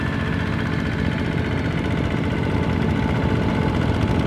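Single-cylinder Kubota ZT diesel engine of a two-wheel walking tractor running steadily, with a rapid, even chug of firing beats.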